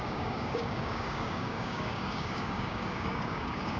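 Steady city traffic noise, an even rush of passing road vehicles.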